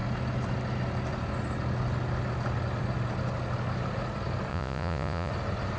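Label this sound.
diesel engine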